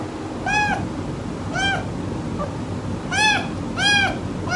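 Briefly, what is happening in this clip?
Young kitten meowing repeatedly.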